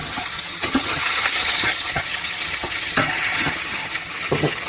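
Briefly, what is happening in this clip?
A butter-fried tuna melt sandwich sizzling steadily in a metal frying pan as the cheese melts.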